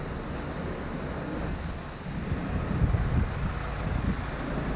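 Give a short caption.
2003 Kia Sorento SUV's engine idling steadily, a low continuous rumble.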